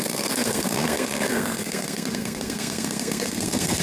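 The 50cc engine of a radio-controlled 'flying pipe' model aircraft running steadily during its takeoff roll, its pitch wavering up and down about a second in.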